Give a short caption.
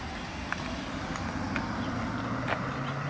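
A converted electric Toyota MR2 driving off along a road: tyre and road noise with a low hum that slowly rises in pitch.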